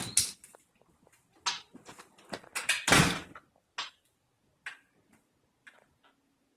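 A dog's scuffling run across a hard floor, then a clatter and rattle of a patio door handle as she tugs the rope toy hanging from it, loudest about three seconds in. A few light clicks follow.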